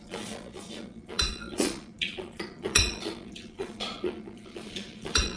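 Metal spoon clinking and scraping in a glass bowl of curry, with several short sharp clinks and a few dull knocks.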